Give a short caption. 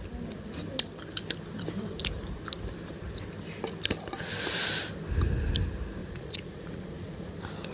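Close-up eating of spicy soupy Maggi instant noodles.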